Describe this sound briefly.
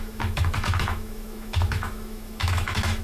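Computer keyboard typing: runs of keystrokes in short clusters.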